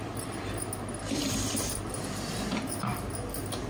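Light handling of a mixer grinder's jars and fittings: a few soft clicks and knocks, the clearest about three seconds in, over faint room noise.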